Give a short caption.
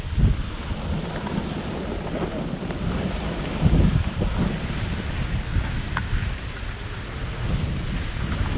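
Wind buffeting an action-camera microphone while skiing downhill, rising and falling in gusts, over the hiss of skis sliding on packed snow.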